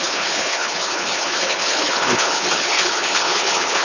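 Aquarium aeration: a steady, dense fizzing and crackling of air bubbles breaking at the water surface, with a faint steady hum underneath.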